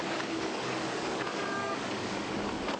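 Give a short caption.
Outboard-powered center-console boats running at speed through choppy water: the engines drone under a steady rush of wake and spray, with wind buffeting the microphone.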